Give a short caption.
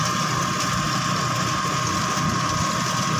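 Honda motorcycle engines and a tractor engine running steadily.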